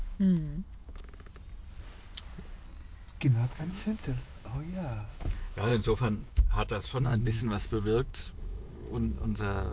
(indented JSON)
{
  "title": "Weetfeld, Hamm, Germany - Closing the round...",
  "date": "2014-11-28 17:56:00",
  "description": "Weetfelder Strasse near the border of the former development plans… currently, it's the archaeologists who are digging here...\nAn der Weetfelder Strasse, nahe der Grenze des ehemaligen Suchraumes…\n“Citizen Association Against the Destruction of the Weetfeld Environment”\n(Bürgergemeinschaft gegen die Zerstörung der Weetfelder Landschaft)",
  "latitude": "51.63",
  "longitude": "7.79",
  "altitude": "72",
  "timezone": "Europe/Berlin"
}